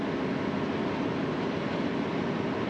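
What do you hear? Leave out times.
A Bombardier LRC locomotive running steadily at close range: a constant hum over a loud rumble.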